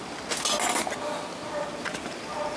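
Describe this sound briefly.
Small clicks and clinks of tools and parts being handled on a workbench, in a few short clusters.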